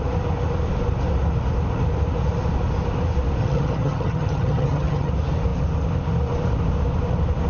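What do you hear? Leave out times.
Inside an MTR East Rail Line MLR electric train carriage: the steady rumble of the train running along the track, with a constant hum over it and no change in pace.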